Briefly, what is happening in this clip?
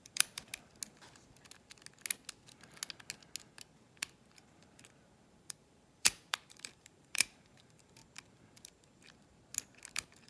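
Lock pick and tension wrench working the pins of a pin-tumbler challenge lock: irregular small metallic clicks and light scrapes, with a few louder clicks standing out.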